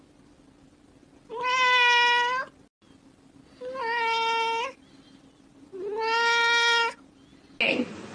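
Domestic cat meowing three times, each meow drawn out for about a second with a short gap between them.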